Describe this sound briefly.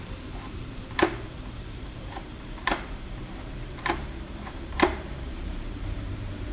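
Plastic clicks from the side slider of a KYT Galaxy half-face helmet's inner sun visor as it is worked up and down.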